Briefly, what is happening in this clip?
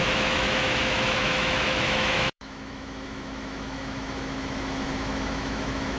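Two MSI Twin Frozr II graphics-card cooler fans running under load: a steady airy whoosh with a faint hum.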